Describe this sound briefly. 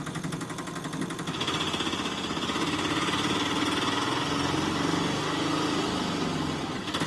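A small engine running steadily, an engine sound laid over toy vehicles.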